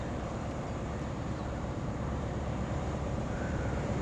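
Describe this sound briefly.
Class 43 HST power car approaching with a steady diesel rumble that grows slowly louder.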